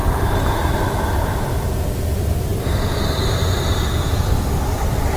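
A person breathing audibly in slow, deep breaths, with two soft breaths, the second starting about two and a half seconds in, over a steady low hum of room tone.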